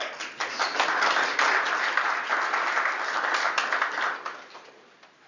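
Audience applauding, a dense patter of hand claps that dies away about four and a half seconds in.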